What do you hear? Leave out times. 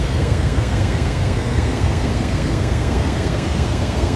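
Wide curtain waterfall in heavy flow, water pouring over a rock ledge into a churning pool: a steady, even rush with a deep low-end rumble.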